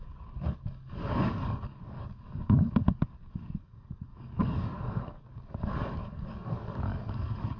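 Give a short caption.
Wind rumbling on the microphone, with irregular bumps and rustles from the phone being handled and moved about.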